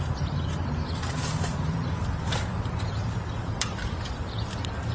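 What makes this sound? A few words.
shovel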